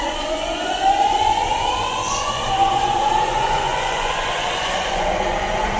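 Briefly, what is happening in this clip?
Mitsubishi GTO-VVVF traction inverter of a Rinkai Line 70-000 series train, not yet renewed, as the train accelerates.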